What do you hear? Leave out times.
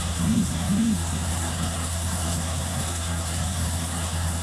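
Steady low hum of an old combine harvester's diesel engine running while its unloading auger empties threshed rice.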